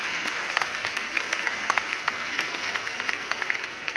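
Applause: many hands clapping in a dense, even patter, fading out near the end.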